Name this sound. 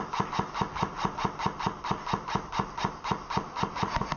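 airsoft gun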